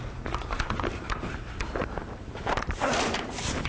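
Wooden shop jigs being handled on a workbench: a run of irregular knocks and clatters as a piece is set down and a board is picked up, with a short rustle about two and a half seconds in.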